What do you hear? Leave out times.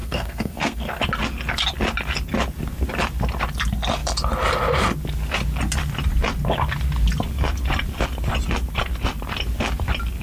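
Close-miked eating: slurping spicy soupy instant noodles and chewing, with many small wet clicks and crunches.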